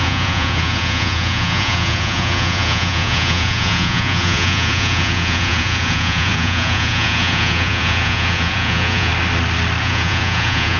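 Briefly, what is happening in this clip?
New Holland 525 trailed forage harvester at work, its own P6 six-cylinder diesel engine running steadily under load while the pickup gathers a swath of cut grass.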